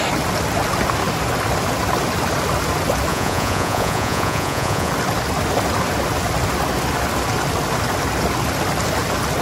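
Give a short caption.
Steady rushing of a mountain stream cascading over rocks.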